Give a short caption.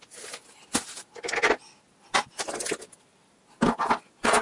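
A series of short knocks and clatters from things being handled in a kitchen: a wall cupboard and a jar being taken out.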